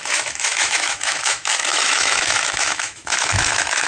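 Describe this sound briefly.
A 3x3 speedcube, a GAN XS, being turned fast: a dense run of quick plastic clicks and clacks as the layers snap round.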